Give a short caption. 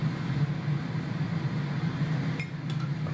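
Steady low hum of a kitchen fan running.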